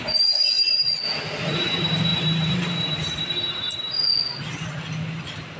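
Strong wind buffeting the microphone, with a steady high-pitched squeal over it.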